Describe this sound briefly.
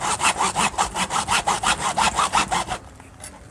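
Hand hacksaw cutting through the plastic housing of an RO water-purifier carbon filter cartridge, in quick, even back-and-forth strokes.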